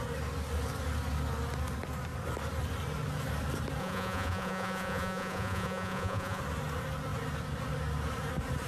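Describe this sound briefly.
Honeybees buzzing steadily as they fly and crawl in and out of an observation hive's clear plastic entrance tube, with a few faint short ticks scattered through.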